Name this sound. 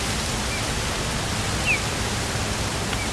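bird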